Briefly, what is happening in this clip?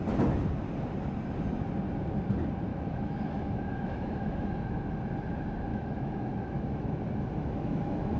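Stockholm Metro C6 subway car running, heard from inside the carriage.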